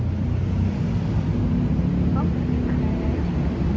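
City road traffic: a passing vehicle's engine running close by as a steady low hum.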